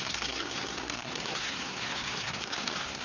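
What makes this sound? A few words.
hiss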